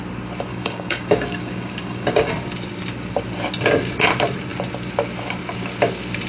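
Chopped onion sizzling quietly in a hot frying pan, with irregular clicks and knocks of a wooden spoon tapping and scraping on the plate and pan as the onion is pushed in and stirred.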